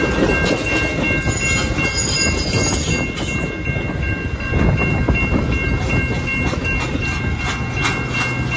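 Metra bilevel passenger cars rolling past a grade crossing: a loud steady rumble with repeated wheel clacks over the rails, while the crossing bell rings throughout. Near the end a low engine hum grows as the locomotive at the rear of the train draws near.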